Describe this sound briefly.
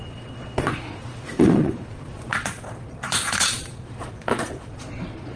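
Steel transmission gears and parts being handled on the main shaft, clinking and knocking together.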